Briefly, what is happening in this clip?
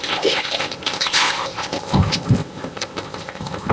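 Water splashing and sloshing, with scattered sharp knocks and thuds and a faint steady low hum underneath.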